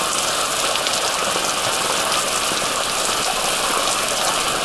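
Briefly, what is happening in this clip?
Steady rain falling, an even hiss with faint scattered drop taps, growing slightly louder over the span.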